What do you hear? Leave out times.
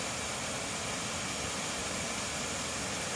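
Waterfall, one main fall and a thin side fall, pouring over a rock ledge into a rocky creek: a steady, unbroken rush of falling water.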